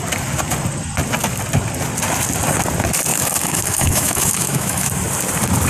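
A horse walking over gravel and wood chips: a few faint, irregular hoof thuds and crunches.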